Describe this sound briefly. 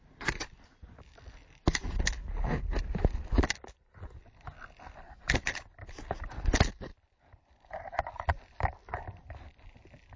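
Zip-line gear handled and hanging from the cable: steel carabiners and pulley clanking, with many sharp knocks and scrapes against the line. There are stretches of rough, low rumbling noise.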